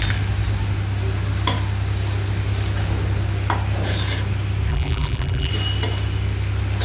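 Spatula stirring capsicum pieces and masala powder in a nonstick kadai, scraping through the frying curry with a few sharp knocks against the pan, over a faint sizzle and a steady low hum.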